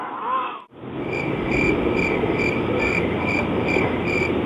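Cricket chirping in a steady rhythm, about two chirps a second, over a low hiss. It starts after a brief dropout about half a second in.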